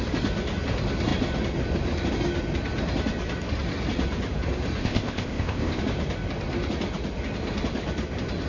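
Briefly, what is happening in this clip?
Empty coal hopper cars rolling past at steady speed: a continuous rumble of steel wheels on rail with repeated clickety-clack as the wheels cross rail joints.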